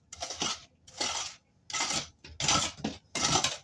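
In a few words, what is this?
cement scraping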